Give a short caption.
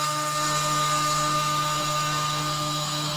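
CNC router spindle running with a steady whine while a single-flute 1/4-inch diamond-coated carbide end mill cuts MIC6 cast aluminum plate dry, 1 mm deep at a slow 45 inches per minute.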